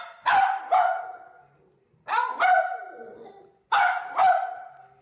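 Cavalier King Charles Spaniel barking: seven loud, sharp barks in three bunches (three, then two, then two), each one trailing off briefly.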